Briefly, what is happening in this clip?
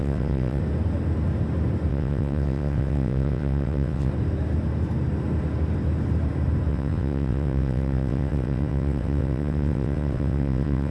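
Steady low rumble of road and engine noise from a car travelling at highway speed, heard from inside the car.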